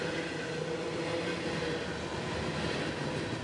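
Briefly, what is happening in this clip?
Freight train's loaded flatcars rolling past at close range: a steady rumble and clatter of steel wheels on the rails, with a faint high wheel squeal wavering now and then.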